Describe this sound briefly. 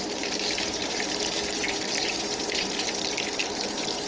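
Battered tép rong (small shrimp) fritters deep-frying in hot oil, a steady crackling sizzle.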